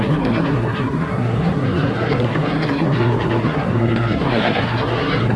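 Aircraft engines droning steadily in flight, a constant low multi-tone hum under a rough noise, on an old film soundtrack.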